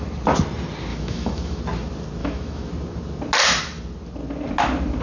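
Three sharp clicks or knocks, the loudest about three and a half seconds in, with a few faint ticks between them.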